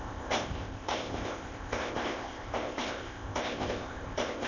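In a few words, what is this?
train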